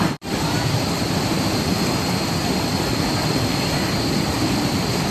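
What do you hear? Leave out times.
Small forest stream running over rocks: a steady rush of water.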